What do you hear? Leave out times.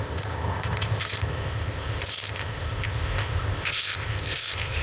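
Socket ratchet wrench tightening a nylock nut onto a trolling motor's prop shaft: scattered clicks and four short bursts of ratchet clicking, over a steady low hum.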